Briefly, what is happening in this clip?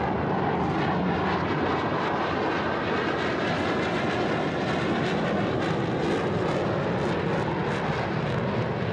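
Jet aircraft flying an aerobatic display, its engine noise loud and continuous. The sound swells and fades as it passes.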